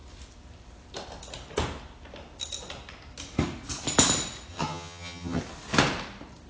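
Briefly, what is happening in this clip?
Scattered knocks, clicks and short scrapes of parts being handled on a mini electric ATV lying on its side.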